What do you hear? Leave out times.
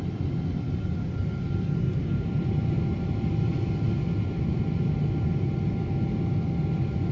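Boeing 777-200 cabin noise in the climb after takeoff: a steady, loud low rumble of engines and airflow.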